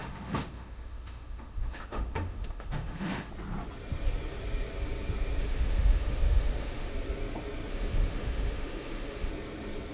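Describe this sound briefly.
ALCO 2-8-0 steam locomotive standing under steam.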